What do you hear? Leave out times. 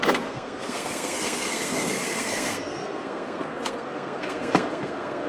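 Car assembly line noise.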